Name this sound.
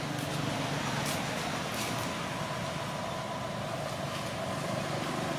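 vehicle engine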